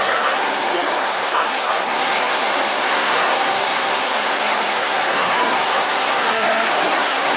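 Steady rushing noise that grows brighter and hissier about two seconds in, with faint indistinct voices under it.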